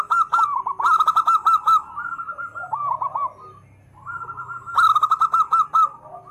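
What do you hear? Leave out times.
Several zebra doves (perkutut) cooing over one another.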